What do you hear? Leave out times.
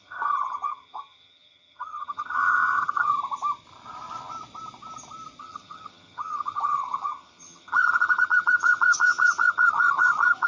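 Zebra dove (perkutut) cooing in a string of short phrases with gaps between them.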